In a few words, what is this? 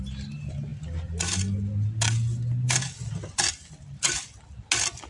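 hoe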